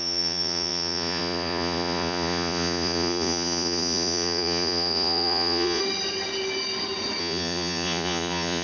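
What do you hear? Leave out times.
Long freight train's cars rolling past, steel wheels squealing against the rails.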